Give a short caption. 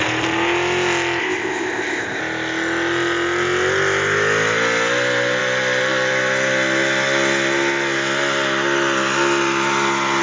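Big-block V8 engine of a 4x4 pulling truck running hard under load.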